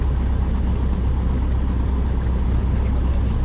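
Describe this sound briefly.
Cessna 172's engine and propeller running at low taxi power, a steady low drone heard from inside the cabin.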